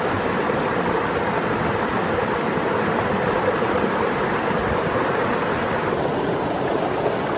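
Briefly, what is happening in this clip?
Shallow rocky stream rushing steadily over small cascades.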